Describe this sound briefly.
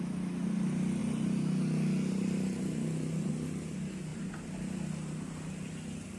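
Roadside traffic over the steady hum of an idling diesel engine from a bus waiting at its stop.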